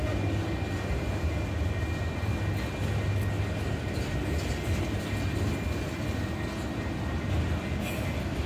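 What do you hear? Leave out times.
Autorack freight cars rolling past close by: a steady rumble of steel wheels on rail with a rhythmic clickety-clack and a few sharper clanks along the way.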